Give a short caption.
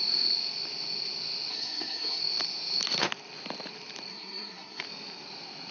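A steady, high-pitched chorus of crickets.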